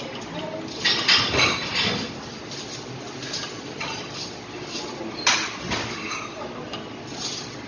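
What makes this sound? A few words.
cutlery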